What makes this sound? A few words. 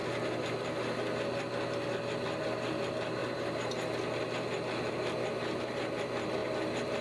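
metal lathe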